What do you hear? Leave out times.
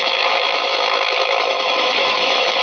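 A small battery-powered toy motor running with a steady, rapid rattle that holds at an even level throughout.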